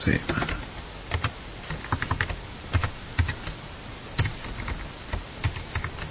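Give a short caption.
Computer keyboard being typed on: irregular key clicks in short runs with brief pauses.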